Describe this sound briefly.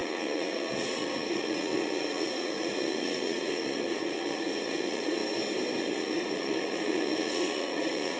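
Raw, lo-fi black metal: a dense, steady wall of distorted guitar noise.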